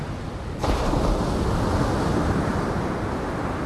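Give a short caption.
Storm waves breaking on Lake Michigan in a gale, a continuous rush of surf with wind buffeting the microphone.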